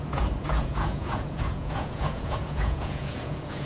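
Dusting brush swept in quick back-and-forth strokes over the knobs and panel of a dusty mixing console, bristles brushing and rubbing about four strokes a second.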